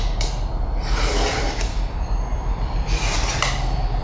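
Pen tracing along the inside edge of a frame onto mat board: faint scratching of the pen on the board, with a few light clicks.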